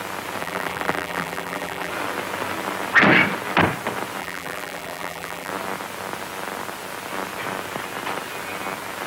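Two sharp bangs about two-thirds of a second apart, over the steady hiss of an old film soundtrack.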